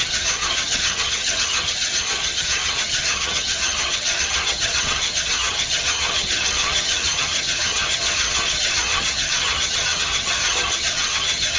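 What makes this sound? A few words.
coffee roaster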